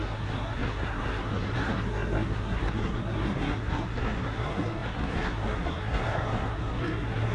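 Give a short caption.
An engine running at a steady speed: a constant low drone with a noisy rush over it, unchanging throughout.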